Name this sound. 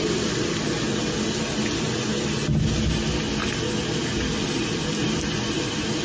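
water tap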